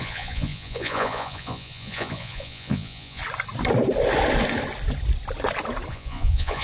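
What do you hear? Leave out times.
Oars of a small wooden rowboat pulled through the water.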